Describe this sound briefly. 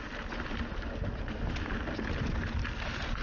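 Mountain bike ridden fast down a dirt and rock singletrack: wind buffeting the microphone over tyre noise on dirt, with frequent small knocks and clatters from the bike on the rough ground.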